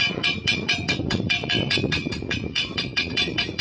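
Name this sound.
tapping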